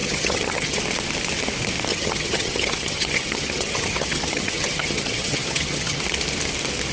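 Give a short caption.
Steady rain falling: a dense, irregular patter of drops striking a surface over an even hiss.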